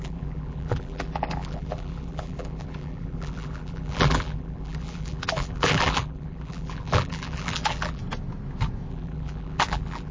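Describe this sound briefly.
Plastic dash trim of a 2014 Ford Escape being pried off around the center screen: sharp snaps and clicks of trim clips letting go, scattered through.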